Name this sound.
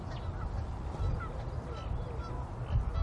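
bird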